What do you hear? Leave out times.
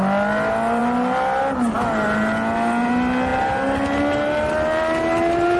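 Sport motorcycle engine idling steadily.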